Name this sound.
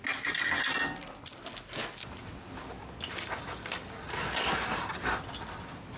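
chain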